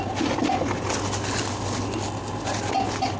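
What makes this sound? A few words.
leather handwork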